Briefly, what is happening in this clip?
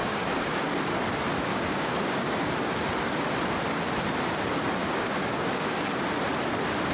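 Steady rush of river water through a rocky gorge: an even hiss without breaks or changes.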